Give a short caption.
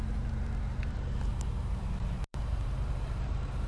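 Steady low hum of a car's engine and road noise, heard from inside the cabin.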